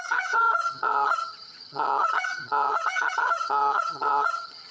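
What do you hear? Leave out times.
Canada geese honking.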